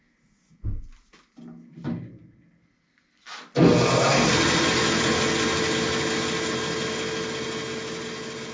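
Bandsaw cutting through a thick rubber block: a loud, steady saw noise that starts suddenly about three and a half seconds in and slowly grows quieter. Before it, a few soft handling thumps.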